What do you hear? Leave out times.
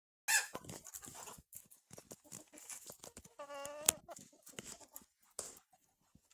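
Chickens and ducks feeding on bare ground: scattered sharp pecking clicks and scratching.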